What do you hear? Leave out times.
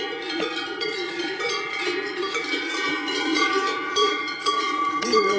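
Large cowbells on the collars of grazing cows clanging continuously, several bells ringing at once with overlapping tones as the animals move and feed.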